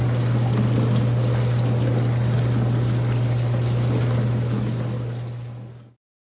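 Whirlpool dishwasher running: a steady low motor hum with water rushing inside. It stops abruptly near the end.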